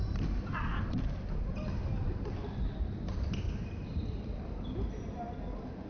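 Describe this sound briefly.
Badminton games echoing in a large hall with a wooden floor: sharp racket-on-shuttlecock hits, short high-pitched squeaks of court shoes on the boards, and scattered thuds of footsteps, over the murmur of players' voices.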